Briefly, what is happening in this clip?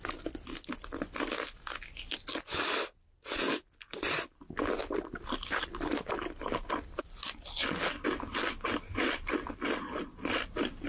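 A person biting into and chewing a sauce-glazed grilled chicken leg: a dense run of mouth smacks and clicks.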